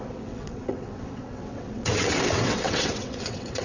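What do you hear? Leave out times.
Cocktail being made in a Boston shaker (metal tin and mixing glass).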